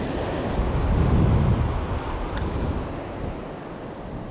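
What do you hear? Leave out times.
Small waves breaking and washing up over a sandy beach.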